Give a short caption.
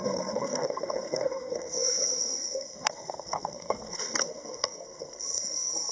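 Scuba diver breathing through a regulator underwater: three long bursts of exhaled bubbles rumbling and gurgling, with short hisses of inhalation between them.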